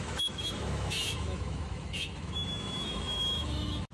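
Road traffic: vehicle engines running in a steady low rumble, with short higher-pitched sounds about a second in and about two seconds in.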